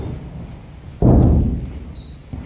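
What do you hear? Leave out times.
A series of dull thumps and knocks.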